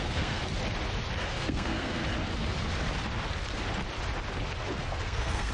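Strong wind blasting the microphone over the rush of water and spray along the hulls of a Tornado catamaran sailing fast. A steady, loud, unbroken noise with a heavy low rumble.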